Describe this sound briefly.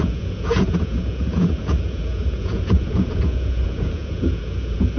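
A string of irregular knocks and clicks.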